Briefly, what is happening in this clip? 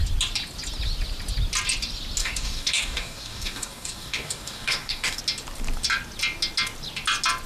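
Hands handling fish in flour and coarse rice crumbs on metal trays.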